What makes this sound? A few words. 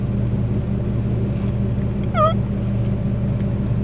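game call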